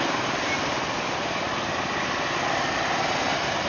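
Diesel locomotive engine running as the train approaches, a steady rumble.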